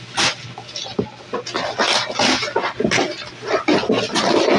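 A husky vocalizing in short, irregular bursts, mixed with the rustling of bags and packaging being unpacked from a suitcase.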